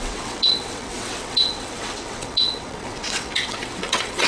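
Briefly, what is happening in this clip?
Developer sloshing and rattling inside a plastic film developing tank as it is inverted over and over by hand during agitation.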